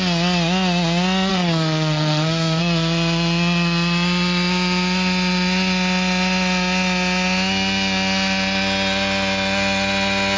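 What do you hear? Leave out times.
Stihl MS 500i fuel-injected two-stroke chainsaw with a 36-inch bar running at full throttle, cutting through a large oak trunk. Its engine pitch dips and recovers again and again as the chain loads up in the hardwood.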